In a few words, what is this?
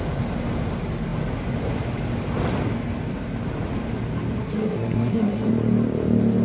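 truck engine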